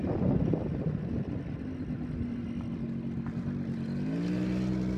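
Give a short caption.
Vehicle engine heard from on board while driving.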